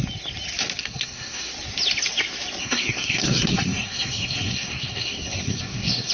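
Three sharp clicks about half a second in, from a CO2 dart rifle being loaded, followed by many small birds chirping and a few soft thuds near the middle.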